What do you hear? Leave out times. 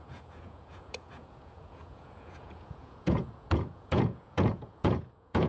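Pine hive-box boards with finger joints being bounced against a folding tabletop to knock the joints together.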